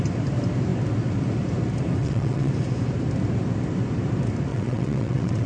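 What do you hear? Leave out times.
Steady low drone of a car driving at highway speed, heard from inside the cabin: engine and tyre noise.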